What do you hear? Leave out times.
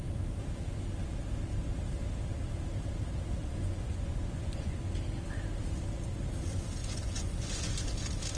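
Steady low road rumble of a car in motion, heard from inside the cabin, with a faint steady hum over it.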